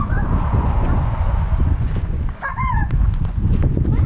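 Two short honking calls, a brief one just after the start and a longer one rising and falling near three seconds in, over a steady low rumble.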